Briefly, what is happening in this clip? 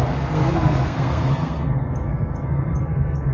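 Road noise heard from inside a moving car: a steady low rumble.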